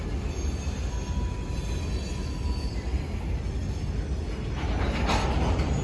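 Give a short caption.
Freight train's coal hopper cars rolling past on steel rails with a steady low rumble, the wheels squealing now and then in thin high tones.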